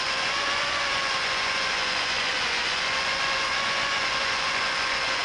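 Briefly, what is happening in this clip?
Micro FPV quadcopter's HGLRC 1104 7500kv motors spinning 3-inch Gemfan 3018 props on a 2S pack, heard from on board: a steady high motor whine whose pitch rises and dips a little with the throttle, over a constant hiss.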